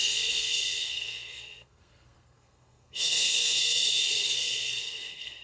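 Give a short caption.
A woman's long 'shhhh' shushing.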